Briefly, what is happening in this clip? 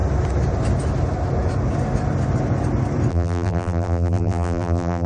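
A truck's engine and tyre noise inside the cab while driving steadily: a continuous deep rumble with a faint steady hum above it.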